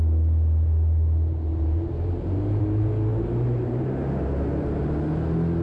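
Jet boat's inboard engine running hard, its pitch climbing from about two seconds in as the throttle opens, with river rapids rushing against the hull.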